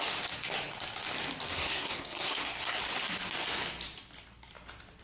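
Plastic chips packet crinkling and rustling as it is torn open, with many quick crackles; it goes much quieter about three and a half seconds in.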